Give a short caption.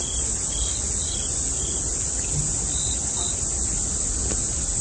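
Insects, such as crickets or cicadas, keep up a steady high-pitched drone.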